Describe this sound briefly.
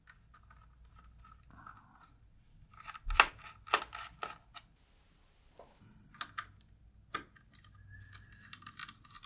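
Small Phillips screwdriver loosening the M2.5 captive screws of a Dell Latitude 5411's metal base cover: faint scratching and light clicks of the bit turning in the screw heads, with a handful of sharper clicks and brief squeaks.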